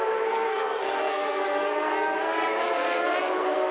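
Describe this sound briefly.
Several Moto2 racing motorcycles at race pace, their engines revving high and rising and falling in pitch as the riders shift and brake through the corners, several bikes overlapping.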